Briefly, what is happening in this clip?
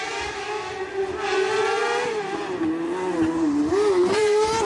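Slalom race car engine revving hard.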